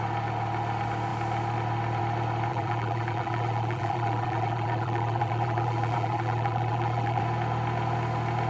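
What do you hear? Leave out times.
Bedini SSG pulse motor running, its magnet rotor spinning between the pulsed coils with a steady hum.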